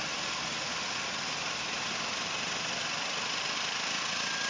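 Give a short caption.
Air Tractor AT-502's Pratt & Whitney PT6A turboprop starting up: a whine rising in pitch as the turbine spools up.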